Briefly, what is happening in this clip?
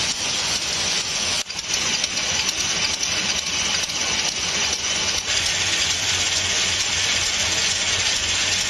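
Wire-fed screw-making machines running: a dense, continuous mechanical clatter of rapid strokes whose character changes abruptly several times.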